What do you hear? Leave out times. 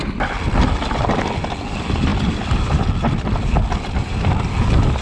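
Wind buffeting an action camera's microphone as a Specialized Kenevo electric mountain bike descends a dirt trail, with tyre noise and a steady run of clicks and knocks from the bike rattling over the bumps.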